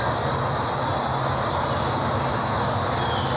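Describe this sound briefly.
Steady outdoor background rumble and hiss, like distant traffic, with a few faint, brief, high chirps over it.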